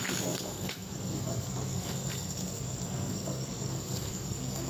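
Steady high-pitched insect chirring of tropical forest, with a few sharp cracks in the first second from footsteps through dry leaf litter and undergrowth.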